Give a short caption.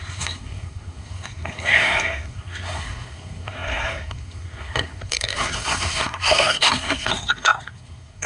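Bow drill running.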